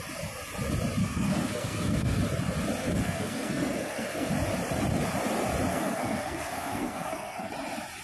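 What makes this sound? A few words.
ocean waves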